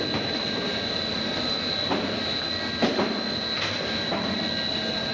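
Pet-treat extrusion production line running: a steady mechanical drone with a constant high whine, broken by irregular sharp clacks every second or so.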